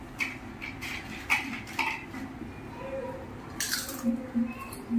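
Crisps being bitten and chewed, Kurkure corn sticks and Pringles-style potato crisps, in short scattered crunches with a light clink of a steel bowl. Near the end a loud steady hummed note starts.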